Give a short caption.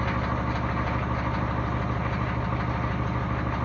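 GM 6.5-litre V8 diesel idling just after a cold start.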